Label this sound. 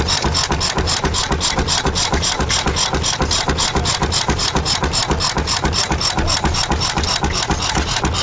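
gas engine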